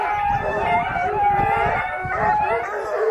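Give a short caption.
A pack of three-month-old coonhound pups bawling together as they run a scent track: several drawn-out, overlapping howls at once, the trail voice of young hounds working a scent.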